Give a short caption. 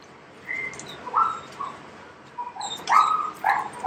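Dog whining.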